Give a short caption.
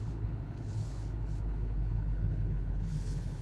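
BMW X3 35i's turbocharged inline-six and road noise heard from inside the cabin as the car turns and pulls away: a steady low rumble, with a few brief hissing sounds over it.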